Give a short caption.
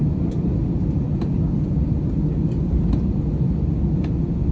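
Cabin of an Airbus A321 taxiing: a steady low rumble of the jet engines and the rolling wheels, with a few faint clicks.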